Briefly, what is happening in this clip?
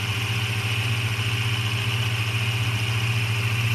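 Boxford Model A lathe running steadily under a facing cut on a stainless steel part, a low hum with a thin high whine above it.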